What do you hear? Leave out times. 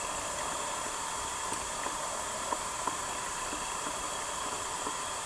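Steady underwater hiss of stream water, with a few faint clicks scattered through it.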